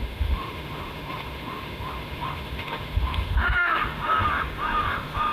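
Crows cawing in a run of short calls, faint at first and louder over the last two seconds.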